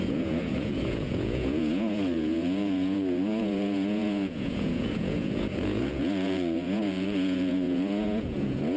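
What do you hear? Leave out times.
Motocross bike engine heard close up from on the bike, revving hard under throttle with its pitch climbing and dropping again and again as it accelerates and shifts along the dirt track.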